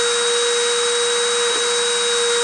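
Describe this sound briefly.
Dremel rotary tool spinning at 30,000 RPM as a mini-mill spindle, running with a steady whine while the 0.6 mm silver wire in its collet is friction-surfaced onto an aluminium oxide ceramic substrate.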